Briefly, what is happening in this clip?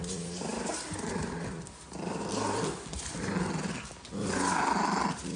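Two puppies growling in play while tugging a plush toy between them: repeated low growls in several spells, with scuffling between them.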